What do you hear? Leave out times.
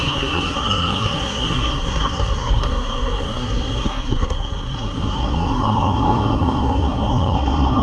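Jet boat engine running at speed, with water rushing past the hull.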